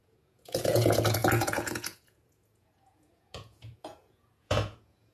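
Hot, thick tomato sauce poured from a cup through a plastic funnel into a glass jar, a wet splattering pour lasting about a second and a half. Then a few short knocks of kitchen utensils against the pot and jar.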